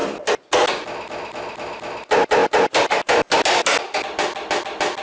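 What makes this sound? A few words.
wooden frame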